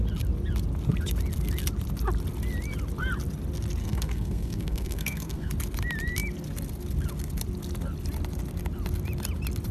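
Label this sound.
goose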